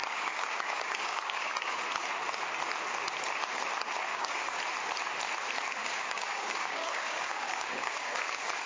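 Audience applause: dense, steady clapping from a large crowd that does not let up.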